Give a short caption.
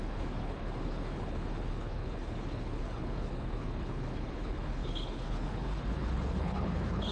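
Steady road and city-traffic noise heard from a car driving along downtown streets, mostly a low rumble.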